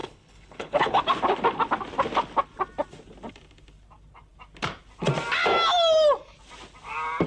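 Chickens clucking in a quick run of short calls, then one long drawn-out call that falls in pitch about two-thirds of the way in, and a shorter call after it.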